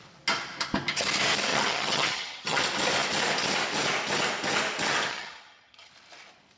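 Air-powered wrench running hard on a subframe bolt, a dense rapid rattle mixed with air noise, in two long runs with a short break about two seconds in, then trailing off about five and a half seconds in. The bolts are being backed off to lower the subframe.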